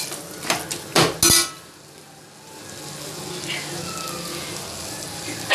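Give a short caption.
A metal spoon stirs and scrapes onion-tomato masala frying in a stainless steel pot, with frequent irregular clinks against the pot over a steady sizzle.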